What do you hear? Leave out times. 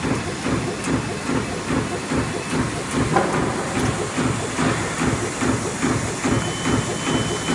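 GUR-IS PS-ROLL 420 bag-making machine running, its sealing and perforating section cycling in a fast, even rhythm as plastic film feeds through the rollers.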